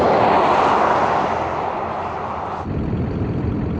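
A road vehicle passing by, its tyre and engine noise swelling to a peak about half a second in and then fading. About three seconds in, the sound changes abruptly to a steadier, rougher outdoor noise.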